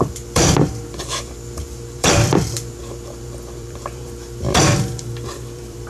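Garlic cloves being crushed under the flat of a chef's knife blade struck by hand on a wooden cutting board: three sharp thumps, roughly two seconds apart, with small knife-and-board clicks between.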